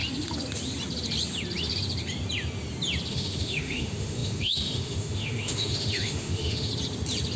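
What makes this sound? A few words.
bird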